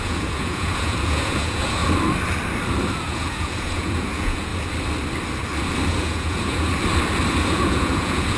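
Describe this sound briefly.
Wind buffeting the microphone of a rider-mounted action camera, with water rushing and splashing under a kiteboard as it rides across shallow water; the noise is steady, swelling and easing slightly.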